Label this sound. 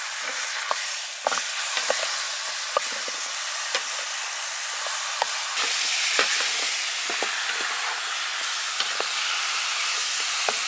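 frying meat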